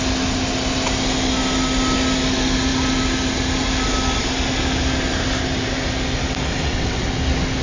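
12-volt automotive blower fan running steadily, driven directly by solar panels, a constant hum over a steady rush of air. A single sharp click about six and a half seconds in.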